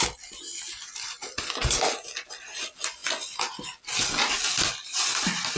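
Polystyrene foam wrapping being pulled open from around a ceramic cup: rustling and crackling handling noise with scrapes and small knocks, in bursts about two seconds in and again around four to five seconds.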